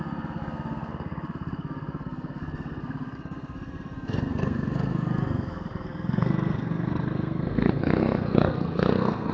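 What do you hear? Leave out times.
Go-kart's Predator 212 single-cylinder four-stroke engine.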